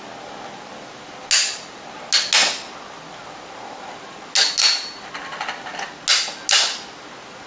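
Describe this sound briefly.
Two metal battle tops spinning in a plastic stadium.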